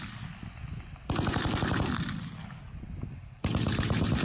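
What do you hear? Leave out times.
Several machine guns firing fully automatic, loud and rapid.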